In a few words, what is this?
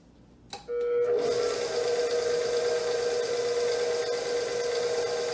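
stand mixer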